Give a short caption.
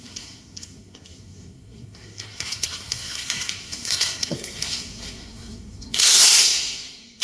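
Screen-printing tape being pulled off the roll and torn while an aluminium screen frame is taped up.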